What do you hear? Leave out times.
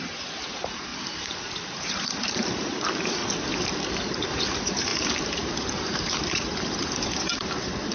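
Steady rush of flowing river water.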